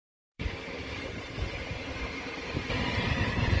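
Steady background hum of machinery with a faint whine running through it. It begins after a half-second of total silence and grows slightly louder near the end.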